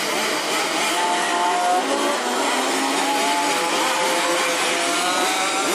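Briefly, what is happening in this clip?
Several 1:5-scale radio-controlled Formula 1 cars racing together, their small two-stroke petrol engines overlapping, each rising and falling in pitch as it brakes and accelerates through the corners.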